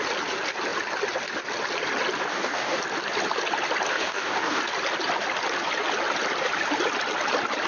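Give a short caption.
Shallow river current babbling over rocks in a steady, even rush of water.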